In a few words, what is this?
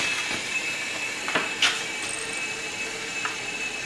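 electric motor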